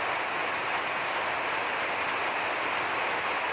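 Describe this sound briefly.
Heavy rain falling steadily, an even hiss with no let-up.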